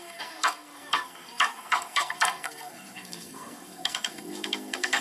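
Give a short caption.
Wooden mallet striking a wood chisel to chop a mortise into a hardwood panel.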